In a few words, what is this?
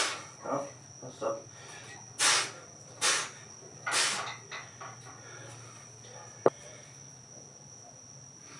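breathing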